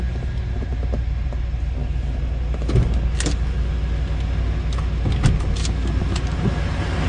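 A 1996 Cadillac Fleetwood's 5.7-litre 350 V8 idling steadily, heard from inside the cabin, with a few scattered clicks and knocks.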